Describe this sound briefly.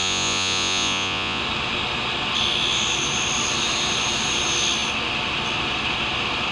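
Tool and cutter grinder running steadily, its wheel spinning with a constant hiss.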